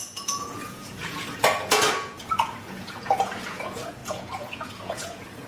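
A metal spoon clinking and scraping inside a ceramic mug, then water splashing and dripping into a stainless steel sink as the mug is emptied and rinsed out.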